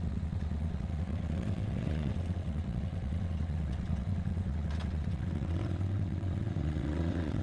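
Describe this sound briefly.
Polaris RZR side-by-side engine idling steadily, heard from inside the cab.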